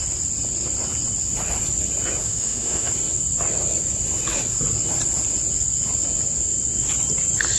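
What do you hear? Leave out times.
A steady, high-pitched insect chorus, crickets or cicadas, droning without a break.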